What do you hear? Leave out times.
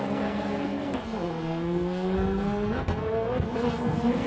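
Hyundai Genesis Coupe drift cars' engines revving hard up and down while drifting, with tyres screeching.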